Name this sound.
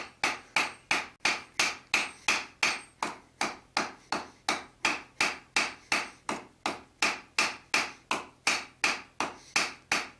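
hammer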